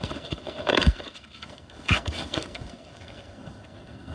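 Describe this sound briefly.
Rubbing and handling noise close to the microphone, with a few sharp knocks and thuds.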